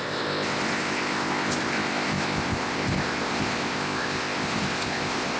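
Steady rushing of heavy floodwater pouring through a storm drain.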